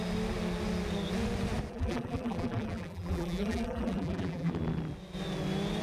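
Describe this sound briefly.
3DR Solo quadcopter's brushless motors and propellers buzzing steadily, heard close up from its onboard camera, mixed with heavy wind noise.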